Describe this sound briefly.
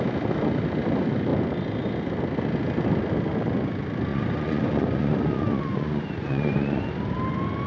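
Steady rushing wind and road noise from riding a two-wheeler along a road.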